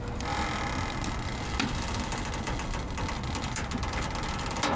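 Firewood burning inside a homemade stainless-steel wood stove: a steady low rumble of the fire with a few sharp crackles and pops from the wood, the loudest near the end. The sound cuts off abruptly just before the end.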